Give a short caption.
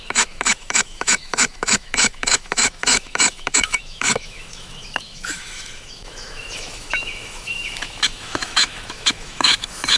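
A ferro rod (fire steel) being scraped to throw sparks onto bark tinder to light a campfire.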